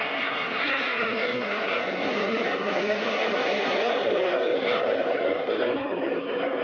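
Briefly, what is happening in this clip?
Boeing 767-300 airliner's twin turbofan engines at takeoff thrust during lift-off and climb-out.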